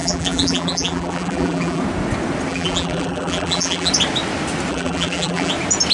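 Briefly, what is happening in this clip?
Caged European goldfinch twittering in short bursts of quick high chirps.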